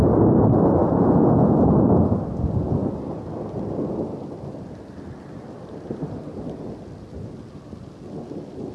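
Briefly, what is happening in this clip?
A long roll of thunder.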